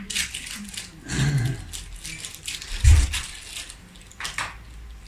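Handling noise from a wireless microphone's belt pack being turned over and fiddled with for a battery change: scattered small clicks and rustles, a dull thump about two and a half seconds in, and faint murmured voices.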